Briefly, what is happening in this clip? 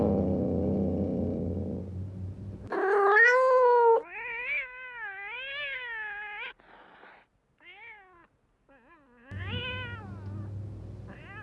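Domestic cats meowing and yowling, one call after another. Long, drawn-out yowls alternate with shorter meows, and one call wavers up and down in pitch.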